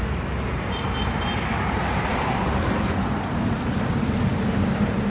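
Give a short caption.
Highway traffic passing close by: container trucks and cars, with a steady low rumble and noise that swells and fades as each vehicle goes past.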